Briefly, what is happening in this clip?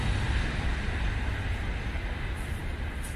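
Train passing over a steel bridge, a broad rumble that fades steadily as it moves away.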